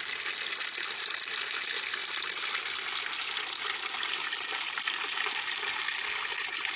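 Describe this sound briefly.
Water gushing from the open end of a plastic pipe and splashing onto rocks.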